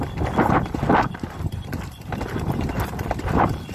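Horse galloping: hoofbeats on a dirt track, with louder bursts about a second in and again about three and a half seconds in.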